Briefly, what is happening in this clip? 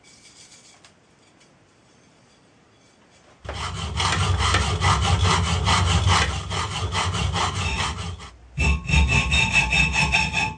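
Light clinks, taps and scrapes of metal parts and swarf being handled on a milling-machine table.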